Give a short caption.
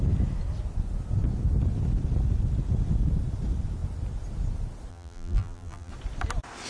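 Wind buffeting the camera microphone.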